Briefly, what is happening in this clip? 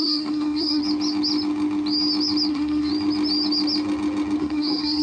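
Baby chickens peeping.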